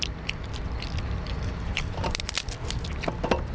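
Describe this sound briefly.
Crunching and chewing of round white kerupuk crackers being broken by hand and eaten, with many short, sharp crackles scattered throughout. Under it runs a steady low rumble.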